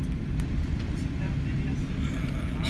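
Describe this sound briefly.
Cabin noise of an Airbus A380-800 rolling on the ground after landing: a steady low rumble from the engines and airframe.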